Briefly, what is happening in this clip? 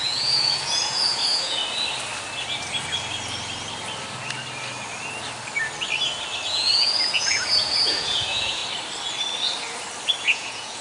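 Red-whiskered bulbuls singing, faint.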